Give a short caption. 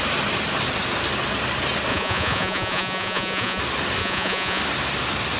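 Steady machine noise of a running fruit grading and packing line: conveyor belts, their drive motors and roller conveyors, with a low hum under an even mechanical din.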